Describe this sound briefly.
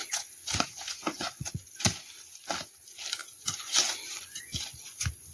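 Machete chopping at bamboo shoots and stems at the base of a bamboo clump: irregular sharp strikes among the crackling rustle of dry leaves and stalks being handled.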